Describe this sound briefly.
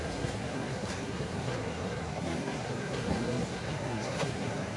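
Chakli dough being stirred with a spoon in a steel pot on a gas stove.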